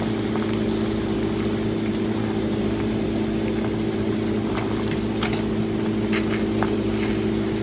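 A pot of potatoes at a steady boil, heard as a continuous low hum, with a few light clicks in the second half as a wooden skewer is poked into the potatoes and against the metal steamer basket to test whether they are soft; the sharpest click comes just before the end.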